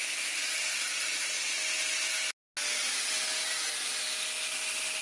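Angle grinder running against the welds of a steel turbo log manifold, a steady high-pitched hiss of abrasive on metal. It breaks off for a split second about two seconds in and then carries on.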